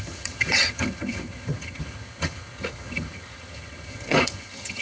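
Small plastic Lego bricks clicking and tapping as they are handled and pressed together, with a single sharp knock about four seconds in.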